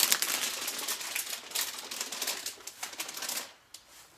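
Plastic packaging crinkling and rustling as it is handled: a rapid run of small crackles that dies away near the end.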